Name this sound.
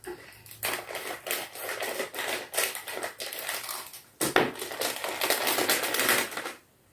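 snack packet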